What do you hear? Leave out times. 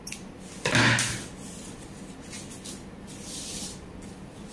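Fabric and pattern paper rustling as they are handled on a wooden table.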